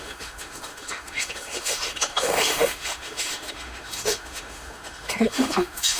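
Close-up eating sounds: wet chewing and slurping of soft steamed eggplant, with a louder slurp about two and a half seconds in and a few sharp clicks of wooden chopsticks near the end.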